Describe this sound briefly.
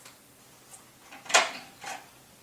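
Scattered hard-plastic clicks and short scrapes as a hardwired combination smoke and carbon monoxide alarm is handled and pressed up against its plastic ceiling mounting ring.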